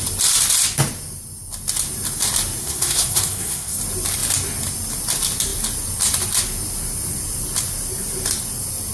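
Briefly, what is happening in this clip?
Valk Power 3x3 speed cube clicking as its layers are turned by hand.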